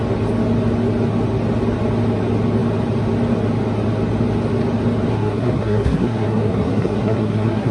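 Steady low machine hum with an even hiss, unchanging throughout.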